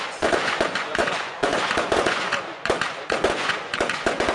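A 100-shot, 20 mm-calibre consumer fireworks cake firing in rapid succession: a quick run of sharp launch and burst bangs, several a second, with a steady hiss between the reports.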